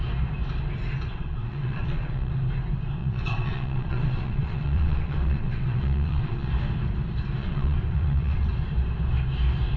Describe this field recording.
contact microphones on metallic fence in a forest